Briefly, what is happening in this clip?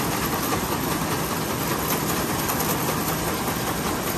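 Somboon Pattana rice combine harvester running steadily, its engine and machinery giving a constant low hum under an even mechanical noise that never changes pace.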